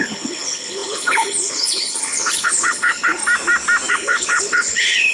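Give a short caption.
Several birds chirping and whistling.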